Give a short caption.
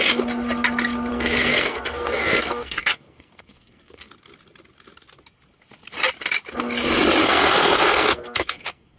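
A few sharp metal clanks and taps.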